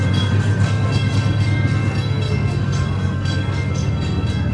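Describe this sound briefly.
Coal train's hopper cars rolling past at a crawl up a grade: a steady low rumble with scattered clicks from the wheels and couplers.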